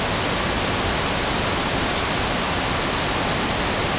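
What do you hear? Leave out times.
Television static: a steady, unbroken hiss of white noise, strongest in the high end, with no changes or breaks.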